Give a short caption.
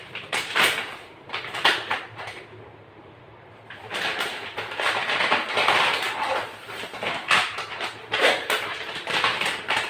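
Glossy plastic packaging pouch crinkling and rustling in irregular bursts as it is cut with scissors and pulled open by hand.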